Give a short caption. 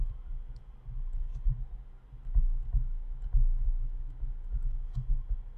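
Stylus writing on a tablet screen, heard as irregular dull taps and knocks.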